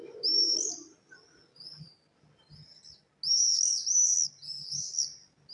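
Swifts flying overhead, giving short high-pitched screaming calls: one about half a second in, a few faint ones, then a loud run of several overlapping calls in the second half.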